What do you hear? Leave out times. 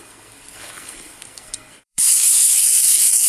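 Kaong (sugar palm fruit) boiling in a steel pot, with a low bubbling and faint crackles.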